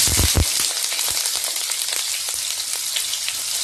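Sliced red onions go into hot oil in an aluminium pan and start sizzling at once, with a couple of low thumps as they land. They then fry with a steady, crackling sizzle.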